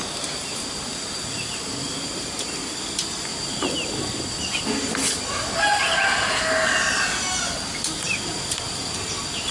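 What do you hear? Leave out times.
Farmyard chickens.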